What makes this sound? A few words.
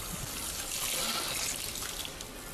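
running water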